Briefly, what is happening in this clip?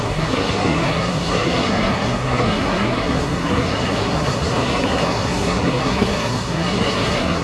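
A freight train of container flatcars rolling past close by at speed, a steady loud rumble and rattle of steel wheels on the rails that runs on without a break.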